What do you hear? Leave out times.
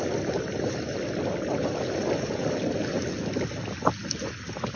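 Steady low rumble of wind on the microphone.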